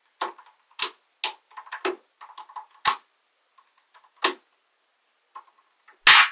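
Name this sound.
magnetic balls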